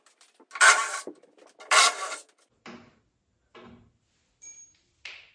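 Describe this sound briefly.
Cordless drill running in short bursts, backing screws out of a machine's feet and out of a wooden pallet.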